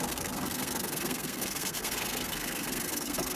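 Sanding block rubbed back and forth over a styrofoam cooler, a steady scratchy scrubbing, abrading off leftover paper label.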